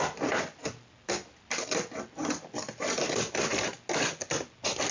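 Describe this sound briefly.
A cardboard-and-plastic doll box being handled and opened: irregular plastic crinkling and rustling with sharp crackles and snaps, broken by two short pauses.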